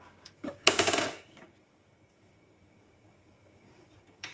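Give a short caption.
Canon G3060 ink tank printer's mechanism running with a steady hum as it initializes after power-on, with a freshly fitted carriage belt.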